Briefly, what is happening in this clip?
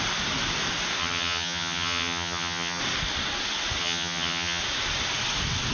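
Heavy rain pouring down steadily: a loud, even hiss with a low rumble underneath.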